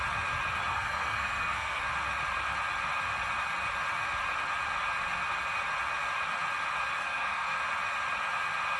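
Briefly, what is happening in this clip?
A steady hiss with a constant high-pitched whine, unchanged throughout.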